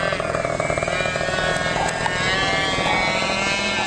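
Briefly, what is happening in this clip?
Depron foam RC model MiG-29's motor and propeller whining in flight, the pitch sliding down and up several times as it flies past and the throttle changes.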